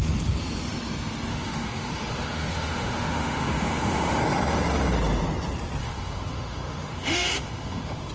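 Modified ATV's engine running as it is ridden off-road, the rumble swelling to a peak about five seconds in and then easing off. A couple of sharp knocks sound right at the start.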